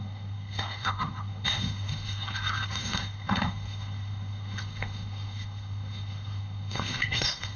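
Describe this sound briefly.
Handling of a chrome Zippo lighter case and its arc-lighter insert: soft rustling and light taps, broken by several sharp metallic clicks and clinks, over a steady low hum.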